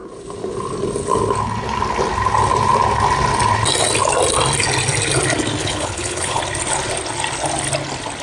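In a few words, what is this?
pouring water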